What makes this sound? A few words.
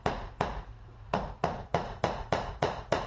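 hammer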